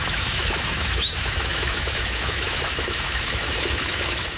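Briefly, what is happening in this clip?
Running water rushing steadily.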